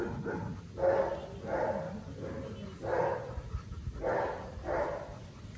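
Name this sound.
dog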